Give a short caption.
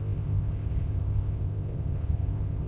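Steady low rumble of a car driving on a wet road, heard from inside the cabin: engine hum and tyre noise on wet pavement.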